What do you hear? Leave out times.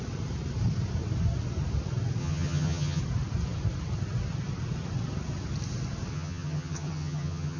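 Steady low rumble of motor traffic.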